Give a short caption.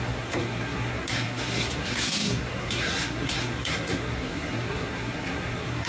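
Scattered clicks and knocks of hardware being handled as a wall-mounting brace is fixed to the wall.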